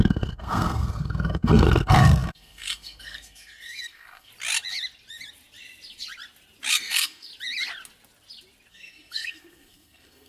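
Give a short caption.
A run of animal calls.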